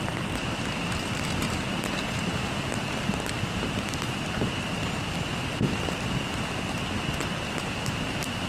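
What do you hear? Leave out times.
Campfire crackling, with irregular sharp pops from the burning wood, over a steady high-pitched background drone.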